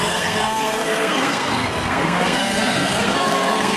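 Several fifth-scale gas RC trucks' small two-stroke engines running together on track, their pitches overlapping and rising and falling as they rev on and off the throttle.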